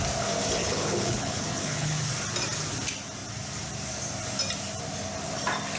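Eating at the table: a spoon and chopsticks clinking and scraping in ceramic bowls, with a couple of short sharp clicks, over a steady hiss.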